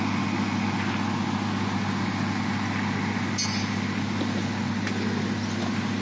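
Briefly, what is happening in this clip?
Steady low hum.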